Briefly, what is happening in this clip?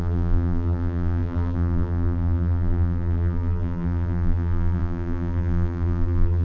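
Cabin noise inside a Tata Winger minivan on the move.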